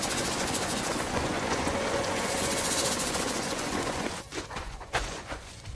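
Steady rain pelting a small tent shelter, with a fast fine rattle in the hiss that swells around the middle; it cuts off about four seconds in, leaving a couple of faint knocks.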